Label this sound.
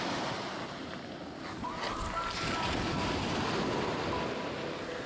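ocean waves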